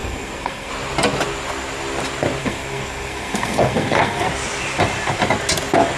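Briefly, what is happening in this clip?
Irregular sharp clicks and knocks of tools and parts being handled in a car's engine bay while the throttle body area is taken apart. A steady low hum runs underneath.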